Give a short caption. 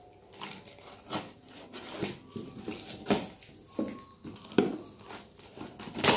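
A small knife cutting through packing tape on a cardboard box.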